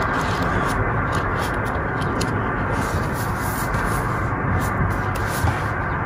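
Paper rustling and short flicks as the pages of a paperback manga are turned and the book is handled and turned over, over a steady background hiss.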